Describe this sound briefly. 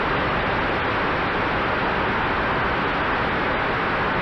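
Steady rush of wind and propeller noise picked up by the onboard camera of an FPV model plane in flight, with a faint steady motor hum underneath.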